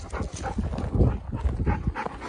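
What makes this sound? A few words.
dog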